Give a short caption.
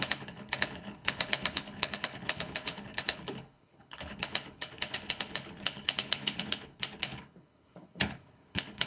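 1945 Olympia Progress portable manual typewriter being typed on fast: quick runs of type bars striking the platen, broken by a few short pauses.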